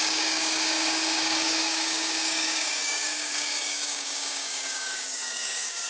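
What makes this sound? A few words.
miter saw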